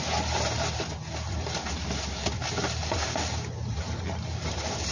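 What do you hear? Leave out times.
A large cardboard box handled and lowered over a small tree, with scattered scrapes, taps and rustles of cardboard against leaves, over a steady low hum.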